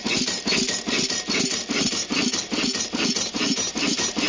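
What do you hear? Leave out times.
Old 22 HP stationary diesel oil engine running, with an even, repeating beat of its firing strokes.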